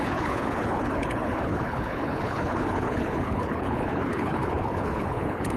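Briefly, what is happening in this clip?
Steady street traffic noise heard from a moving bicycle: a rush of cars and tyres that grows a little louder along the way.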